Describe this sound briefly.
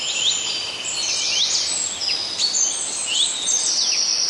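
Birds singing over a faint background hiss.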